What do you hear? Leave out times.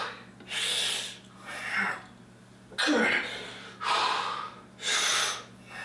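A man's forceful, effortful breathing through a max-rep set of bodyweight pull-ups.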